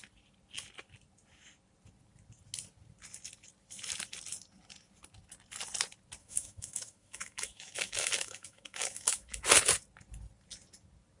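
Packaging being crinkled and torn by hand in a run of short, irregular rustles, loudest near the end.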